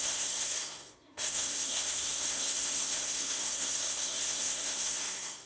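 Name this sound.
food processor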